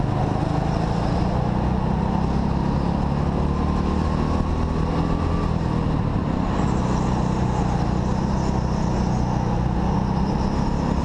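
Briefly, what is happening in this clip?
Indoor rental go-kart's engine running hard, its whine climbing in pitch down each straight and dropping back into the corners, several times over.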